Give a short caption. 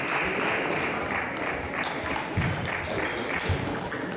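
Table tennis rally: the ball clicking off bats and table in quick, irregular strikes, with more ball clicks from neighbouring tables in the sports hall.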